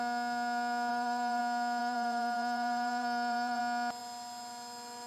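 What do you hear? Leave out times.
CNC milling machine's motors whining while aluminium parts are milled.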